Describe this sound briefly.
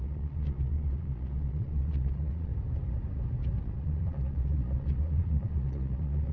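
Steady low rumble of a vehicle's engine and tyres driving on a snow-covered road, heard from inside the cabin.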